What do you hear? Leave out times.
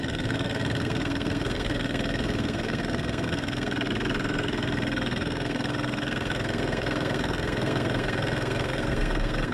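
Kubota two-wheel tractor's single-cylinder diesel engine running steadily while pulling a trailer loaded with sacks of rice through a muddy field.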